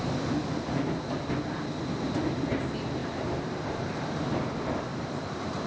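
Interior of an Inekon Trio low-floor streetcar in motion: a steady rumble of the wheels on the rails and the running gear. A steady high whine runs above it.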